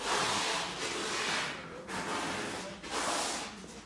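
A person breathing close to the microphone: three rushing breaths, each about a second long.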